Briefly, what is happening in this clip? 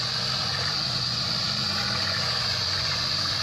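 Tractor engine running steadily under load while pulling a disc harrow through a field, growing gradually louder as it comes nearer.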